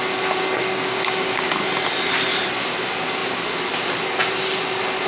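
Steady fan hum with one constant tone, with a few faint clicks and light taps.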